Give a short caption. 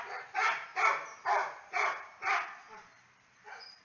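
Dog barking repeatedly in runs of about three to seven sharp barks, with short pauses between runs.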